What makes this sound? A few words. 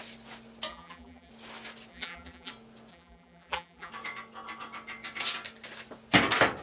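angle grinder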